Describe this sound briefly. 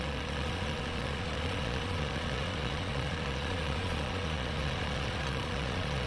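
Massey Ferguson MF35's four-cylinder gas engine running at a steady idle.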